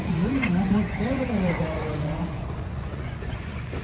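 A person's voice, drawn out and swooping up and down in pitch, for the first couple of seconds, then dropping away. What remains is a steady background hiss.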